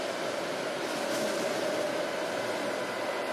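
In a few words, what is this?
light rail train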